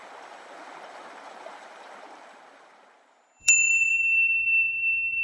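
A single bright, bell-like ding struck about three and a half seconds in. Its higher overtones die away almost at once while one clear high tone keeps ringing. Before it there is a faint hiss that fades to silence.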